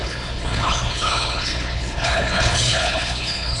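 A basketball dribbled on a hardwood court, under the chatter of a crowd in the gym.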